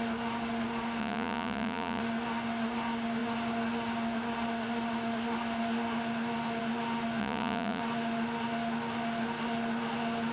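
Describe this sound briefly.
Apiesse Roto-Press 2C silage bagger running at a constant speed while it is fed chopped maize, a steady mechanical drone with a strong, even hum that does not change.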